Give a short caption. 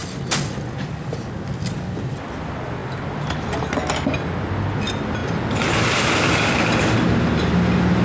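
Sharp knocks of hammer strikes as bamboo sasara brush bundles are fitted to a snow-sweeping tram's rotor: a few single blows, two close together, over a steady low hum.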